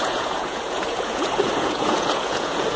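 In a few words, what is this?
sea waves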